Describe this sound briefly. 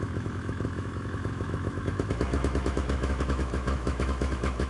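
A Vittorazi Moster 185 single-cylinder two-stroke paramotor engine runs steadily at warm-up speed, held around 3000 rpm after a cold start.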